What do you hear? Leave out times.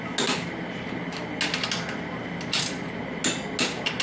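Ratchet and torque wrench working the cylinder-head bolts of a 2001 Yamaha R6 engine: irregular sharp metallic clicks and clinks of the tools against the bolts and head, sometimes in quick runs.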